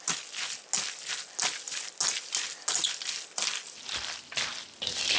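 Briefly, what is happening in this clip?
Gloved hand mixing julienned Korean radish salad in a stainless steel mesh colander: quick, dense rustling and clinking taps.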